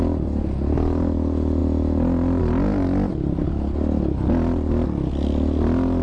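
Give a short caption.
Yamaha Raptor 700R quad's single-cylinder four-stroke engine running under riding load, heard from the rider's seat; its pitch rises and falls repeatedly with throttle and gear changes.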